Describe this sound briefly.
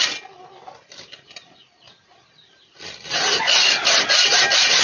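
Hand hacksaw cutting a stainless steel tube, rasping in several runs of quick back-and-forth strokes with short pauses between, as slots are cut into the tube's end.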